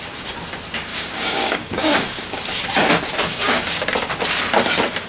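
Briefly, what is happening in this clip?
Irregular scraping and dabbing as Thermix chimney insulation, a cement-like mix, is packed around a stainless steel stovepipe with a paint stirrer and by hand.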